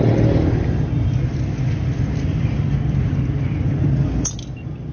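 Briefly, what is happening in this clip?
Small metal motorcycle cylinder-head parts (valve springs, rocker arms, sprocket) clinking and jangling as they are handled and set down.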